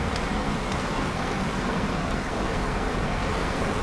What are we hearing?
Soundscapes > Nature
Beach, waves rolling in across stereo field, close lapping waves, occasional gulls flying to and from distant cliffs
Standing perpendicular to shoreline with the waves going left to right. Recorded with: Tascam DR-05x, no processing.
beach, beachscape, coast, ocean, scotland, sea, seascape, seaside, shore, stranaer, waves